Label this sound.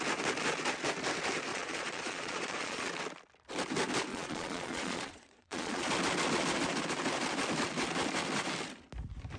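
jug of rocks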